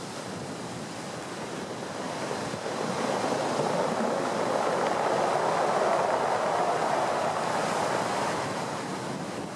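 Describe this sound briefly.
Storm surf crashing over wooden groynes and surging up a sloping sea wall at high tide, with strong wind buffeting the microphone.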